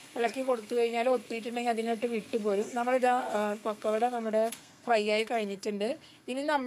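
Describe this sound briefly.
A voice talking almost without pause, over the sizzle of pakoda deep-frying in oil.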